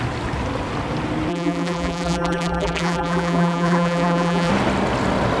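Small waves washing over a sandy river-mouth shore, a steady watery hiss, with a faint low engine hum through the middle and a couple of brief clicks.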